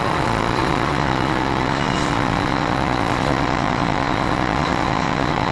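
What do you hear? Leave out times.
Heavy diesel truck engine (the M1070 HET's Detroit Diesel 8V-92 two-stroke V8) running after its first start in many years.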